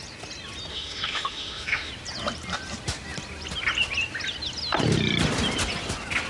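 Scattered bird chirps, and about four and a half seconds in one loud animal call lasting under a second, low-pitched with several tones.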